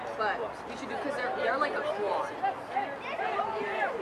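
Chatter of several overlapping voices close to the microphone, with no single clear speaker.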